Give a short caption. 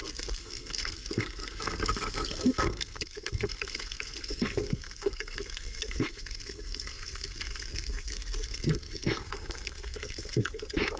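Underwater sound picked up by a camera in its housing: a steady wash of water noise with many scattered sharp clicks and crackles.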